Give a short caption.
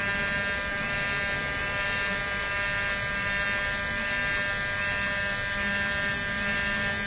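DeLonghi Lattissima Touch capsule coffee machine making a latte macchiato.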